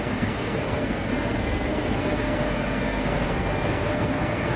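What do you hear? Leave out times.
WAG-9 electric freight locomotive heard close up: a loud, steady running noise with a faint constant hum.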